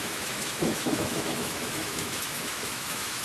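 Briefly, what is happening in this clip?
Steady rain hiss.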